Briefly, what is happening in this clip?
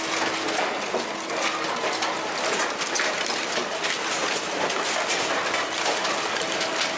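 Industrial twin-shaft shredder running under load, a dense clatter and crackle of scrap metal being torn apart and dropping from the discharge conveyor, over a steady drone.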